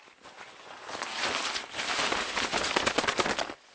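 Poncho fabric rustling and crinkling as it is bunched and handled, a dense crackle that builds about a second in and stops just before the end.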